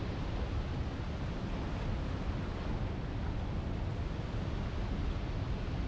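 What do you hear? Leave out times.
Steady roar of a broad waterfall in flood, high muddy water pouring over the drop and rushing past the rocks, with wind buffeting the microphone.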